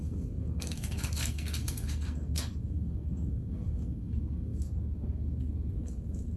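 Crinkling and crackling of food packaging being handled, a dense run of about two seconds starting half a second in, then a few lighter ticks, over a steady low hum.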